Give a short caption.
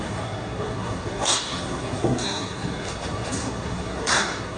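Sharp clicks of golf clubs striking balls off driving-range mats, about six strikes in all.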